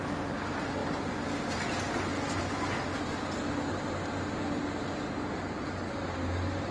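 A demolition excavator's diesel engine runs steadily while concrete and brick rubble crumbles and falls. The sound cuts out abruptly for a moment near the end.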